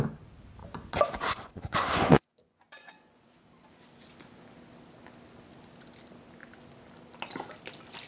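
Silicone spatula scraping thick coconut cream out of a metal can, with loud scrapes and knocks against the can, cutting off abruptly just under two and a half seconds in. After a quiet stretch with a faint steady hum, softer scraping and clicks return near the end as the cream is pushed off into a metal pot.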